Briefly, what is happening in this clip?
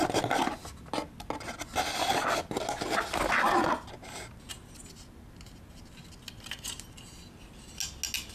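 Cardboard and plastic packaging being handled as an AMD Wraith Stealth CPU cooler is worked out of its cardboard insert, with dense rustling and scraping.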